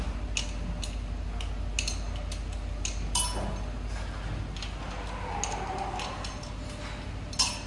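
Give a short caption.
Irregular metallic clinks and taps of hand tools and parts on a Subaru EJ20 turbo engine as it is taken apart on an engine stand, over a steady low hum.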